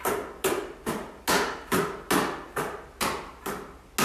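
A basketball slapping into the palms over and over as it is passed quickly hand to hand around the head, about two sharp slaps a second.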